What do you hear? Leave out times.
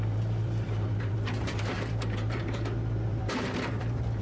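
Hitachi ZAXIS 75UR excavator's diesel engine running steadily under work, heard from inside the cab as a constant low hum.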